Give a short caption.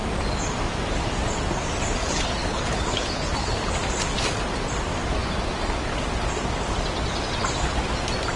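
Shallow brook water trickling and sloshing around a person wading in wellies and clearing a debris blockage.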